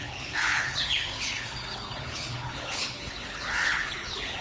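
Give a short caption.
Birds calling.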